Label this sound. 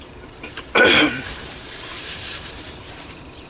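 cough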